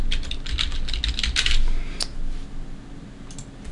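Typing on a computer keyboard: a quick run of keystrokes for about two seconds, then one sharper single click and a few scattered taps.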